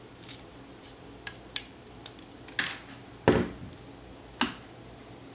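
Miter shears cutting a thin balsa wood strip: a run of small clicks, then snips, with the loudest snap of the blades closing through the wood about three seconds in and a lighter click about a second later.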